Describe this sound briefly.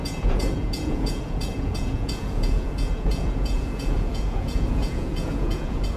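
Steam train running, heard from on board.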